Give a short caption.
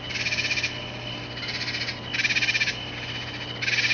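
Backyard night chorus of calling animals.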